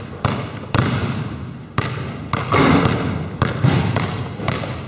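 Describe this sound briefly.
Two basketballs dribbled at once on a sports-hall court floor, in a quick, steady rhythm of bounces.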